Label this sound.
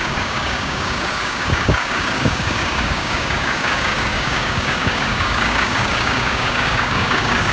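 truck engine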